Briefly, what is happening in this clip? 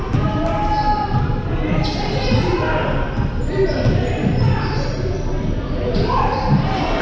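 A basketball bouncing on a hardwood gym floor, with indistinct shouting and chatter from players and spectators echoing in a large hall.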